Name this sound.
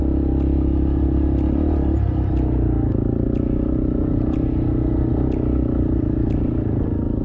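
motorcycle engine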